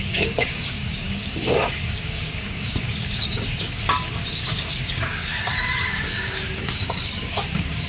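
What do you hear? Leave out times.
Chickens clucking.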